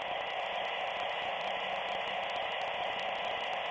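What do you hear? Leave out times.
Lenz V36 model diesel locomotive running slowly on its track.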